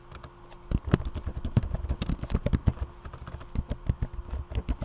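Typing on a computer keyboard: quick, irregular keystrokes with a short pause about half a second in, thinning out and getting quieter in the second half.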